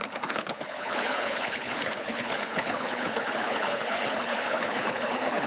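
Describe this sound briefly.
Miniature ride-on railway train running along the track, its wheels clattering and clicking over the rails in a rapid, steady stream, heard from a riding car close to the wheels.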